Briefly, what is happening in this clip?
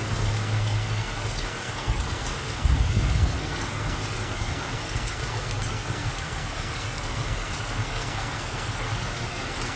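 Steady rain falling on the broad leaves of garden trees such as frangipani.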